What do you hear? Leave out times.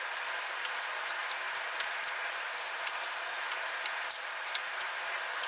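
Screwdriver backing out the small screws that hold an Epson R3000 print head: irregular light clicks and ticks of the tool and screws against metal and plastic, over a steady faint hiss.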